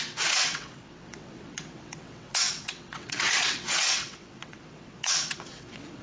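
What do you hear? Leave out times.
Bushmaster ACR rifle's newly installed two-stage trigger being dry-fired.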